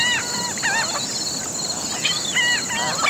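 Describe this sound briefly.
Birds calling in short, repeated notes that bend up and down in pitch, over a steady high-pitched insect trill.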